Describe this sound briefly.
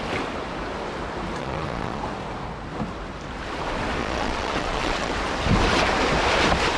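Fast, swollen floodwater river rushing and splashing around a canoe, with sharp splashes of paddle strokes.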